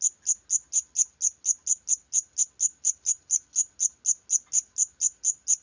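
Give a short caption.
Cricket (Korean 샴귀뚜라미, 'Siamese cricket') chirping at 28 °C.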